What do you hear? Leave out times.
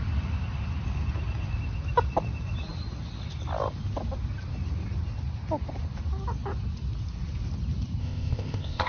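Backyard hens clucking softly while pecking and chomping at napa cabbage leaves, with scattered sharp pecking clicks over a steady low rumble.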